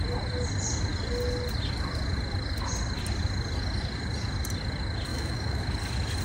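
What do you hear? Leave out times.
Steady high-pitched insect chirring, a single unbroken tone, over a low rumble of outdoor background noise, with a few faint clicks of hand pruning shears snipping flower stems.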